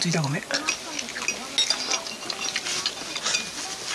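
A metal fork clinking and scraping against a plate while eating, with many small irregular clicks and one sharper clink just under two seconds in.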